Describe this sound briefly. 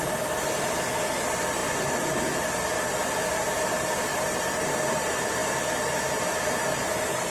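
Handheld electric heat gun blowing a steady stream of hot air, a fan hiss with a steady whine, reheating (reflowing) a processor chip on a circuit board.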